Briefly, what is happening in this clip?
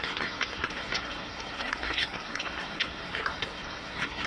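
Newborn puppy suckling milk from a baby bottle: a run of irregular wet clicks and smacks of its mouth working on the teat.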